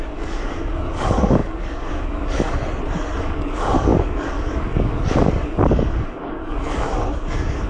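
Wind buffeting the microphone of a camera riding on a moving mountain bike, a steady low rumble, broken by irregular knocks and rattles as the bike rolls over rough ground.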